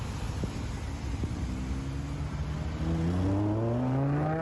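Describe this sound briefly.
Lamborghini Huracán's V10 engine accelerating.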